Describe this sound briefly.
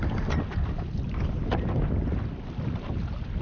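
Wind buffeting the microphone of a camera on a Laser dinghy under sail, over the steady rush and splashing of water along the hull.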